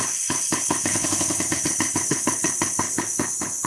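Hydraulic pump of a frame-bench pulling ram pulsing steadily at about five strokes a second, tensioning the pulling chain to draw out a dent in a car's rear panel.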